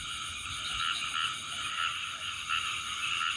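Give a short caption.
A chorus of frogs calling without pause, many rapid pulsed croaks overlapping, over a steady high-pitched buzz.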